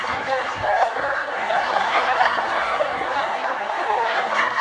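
Laughter from a group of people, many voices overlapping in a steady wash of chuckling and snickering.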